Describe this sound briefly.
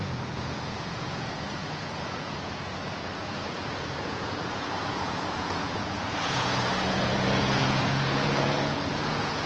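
Road traffic: a steady hiss of passing vehicles.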